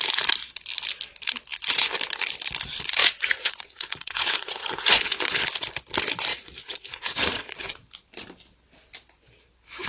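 Foil Pokémon booster pack wrapper being torn open and crinkled by hand: a run of tearing and rustling with one sharp rip about five seconds in. Near the end it falls away to a few faint clicks of the cards being handled.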